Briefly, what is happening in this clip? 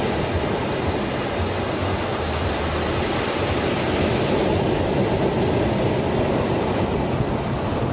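Sea waves breaking and washing up the shore, a steady rush of surf.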